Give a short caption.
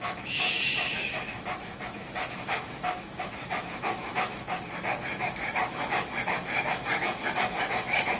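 A dog panting fast and steadily.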